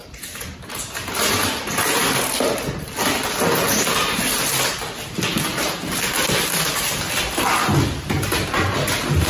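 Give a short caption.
Protective plastic film being peeled off a stainless steel tool chest top.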